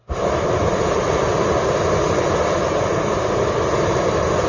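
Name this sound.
propane burner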